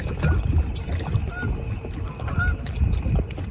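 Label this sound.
goose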